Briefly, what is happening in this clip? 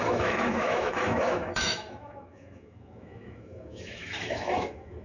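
Ground spinach paste hitting hot oil and sautéed onions in an aluminium pot.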